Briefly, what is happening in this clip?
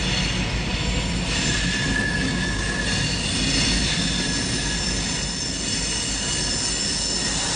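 Horn of a Canadian Pacific EMD SD40-2 locomotive blowing the grade-crossing signal: long, long, short, long.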